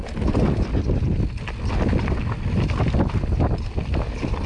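Wind buffeting the camera microphone while a Giant Stance 29 full-suspension mountain bike rolls down a rocky trail: the tyres crunch over loose stones and gravel, and the bike gives off a steady stream of small knocks and rattles as it bounces over the rocks.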